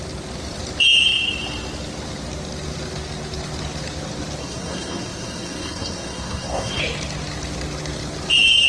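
Two short blasts of a referee-style whistle, about seven and a half seconds apart. Children's voices call out between and after them.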